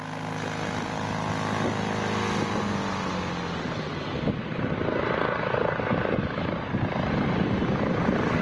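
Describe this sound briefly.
Electric contra-rotating propulsion system, two propellers on a roof-mounted rig atop a test car, running at full power (about 140 kW, 2100 rpm): a loud propeller drone with a stack of blade tones.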